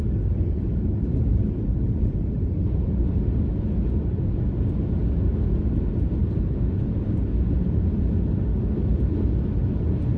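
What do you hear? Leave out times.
Steady low rumble of a car driving at highway speed, heard from inside the cabin: engine and tyre noise at an even level.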